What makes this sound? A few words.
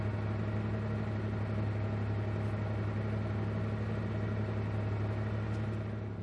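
air compressor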